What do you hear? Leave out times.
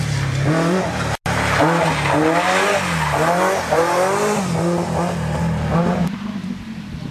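Rally car engine being driven hard on a special stage, revving up and falling back again and again as the driver works through the gears and corners.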